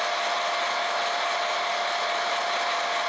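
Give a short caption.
Mini hot-air popcorn maker running, its fan blowing hot air in a steady rush with a steady whine. The corn kernels are tumbling in the chamber as they heat, not yet popping.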